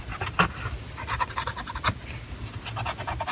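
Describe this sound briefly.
Paper blending stub rubbed over water-soluble Stabilo pencil marks on a collaged book page, making faint scratching in quick short strokes.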